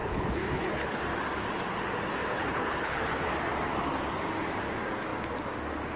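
Street traffic noise: a steady hiss of passing cars, swelling a little and then easing.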